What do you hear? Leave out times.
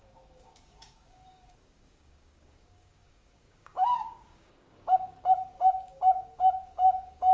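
Zebra dove (Bangkok-type perkutut) cooing.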